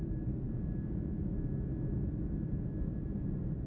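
Airbus A330 jet engines heard from inside the passenger cabin during the climb after takeoff: a steady, deep roar with a faint thin whine held on one pitch above it.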